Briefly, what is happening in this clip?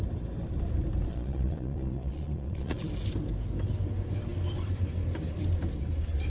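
Toyota Hilux driving slowly through town streets.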